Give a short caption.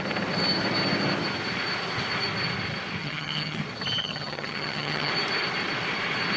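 Steady helicopter noise with a fast, even rotor chop.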